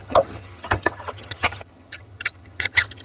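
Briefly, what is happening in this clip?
Handling noise in a hatchback's boot: the boot floor panel being lifted and let down over the spare wheel.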